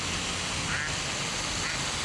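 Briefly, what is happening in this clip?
Steady rush of water from the pond's spray fountains.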